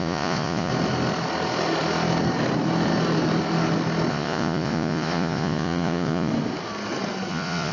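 A motor vehicle's engine running steadily, dropping a little in level about seven seconds in.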